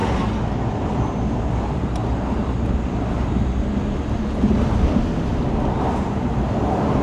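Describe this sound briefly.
Steady engine and road noise of a moving car, a continuous low rumble without sharp events.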